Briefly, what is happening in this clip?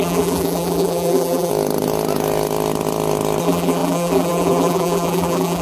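DLE-35 single-cylinder two-stroke gasoline engine of a large RC model plane, running steadily on the ground at low throttle.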